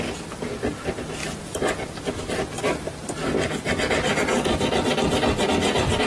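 Small screwdriver scraping leftover glue off a thin metal LCD frame: faint, quick scratching strokes that grow busier and louder over the second half.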